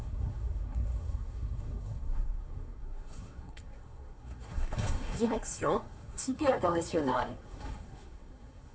Agn s at work St Bruno RadioFreeRobots